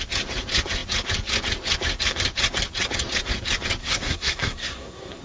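Hand-drill fire set: a mullein-stalk spindle spun fast between the palms, drilling into a clematis vine hearth board with more pressure in the final push for a coal. It makes a rapid, even wood-on-wood rasping, about five strokes a second, which stops about five seconds in.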